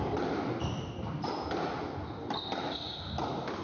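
Squash rally: sharp knocks of the ball off rackets and court walls, with several short high squeaks of shoes on the wooden court floor.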